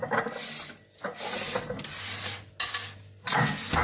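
Dishes being slid across and set down on a cupboard shelf: scraping and rubbing with several sharp clinks, the loudest about three and a half seconds in.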